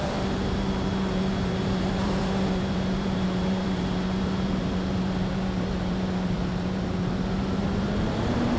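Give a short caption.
Parkzone Sport Cub RC airplane's electric motor and propeller running steadily in flight, close up from the onboard camera over a hiss of rushing air.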